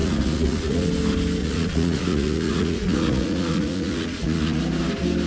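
Hand sanding of body putty on a car door panel with an abrasive pad: a dry rasping rub in continuous back-and-forth strokes.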